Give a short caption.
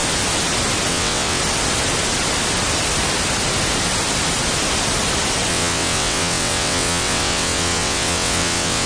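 Loud, steady static hiss from a glitch 'raw data' track, raw data played back as audio, with no pitch, beat or change in level.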